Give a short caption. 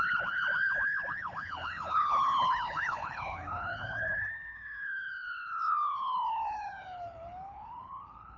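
Emergency vehicle sirens from a responding ambulance and police SUV.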